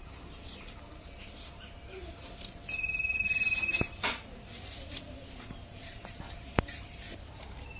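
Scattered sharp clicks of a small blade cutting and peeling onion and spiny gourd by hand, the loudest a single click about six and a half seconds in. A high, steady whistle lasting about a second sounds twice, about two and a half seconds in and again near the end.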